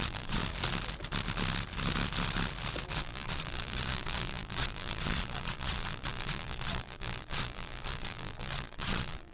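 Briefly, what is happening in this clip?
Wind rushing over the microphone of a camera mounted on a moving road bicycle, with road rumble and many small knocks and rattles from the mount.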